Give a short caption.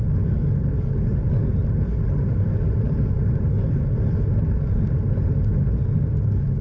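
Steady low rumble of wind buffeting the microphone of a camera on a bicycle being ridden along a tarmac road, mixed with tyre noise on the asphalt.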